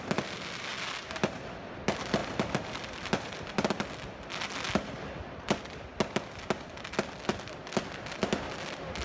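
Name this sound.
fireworks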